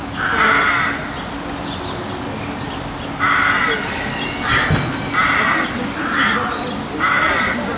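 A bird calling repeatedly, about eight short calls spaced roughly a second apart. A low rumble comes in near the end.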